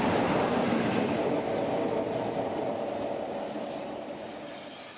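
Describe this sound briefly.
LNER A4 steam locomotive No. 4464 Bittern and its train running through a station at speed. The sound builds as it approaches.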